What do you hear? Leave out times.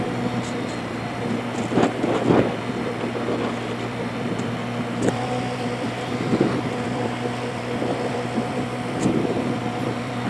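Motorbike engine running steadily at cruising speed, heard close up from a camera mounted on the bike, with a steady hum and road and wind noise. A few brief louder swells of noise come and go.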